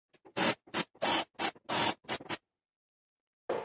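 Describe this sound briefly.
Workshop hand-tool noises.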